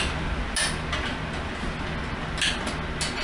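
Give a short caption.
Scattered sharp clicks and knocks of gaming chair parts being handled and fitted during assembly, about six in all.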